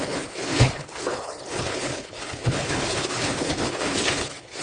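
Plastic packaging crinkling and rustling as a grey plastic mailer bag and silver bubble-padded envelopes are handled and pulled out, in irregular crackly bursts of varying loudness.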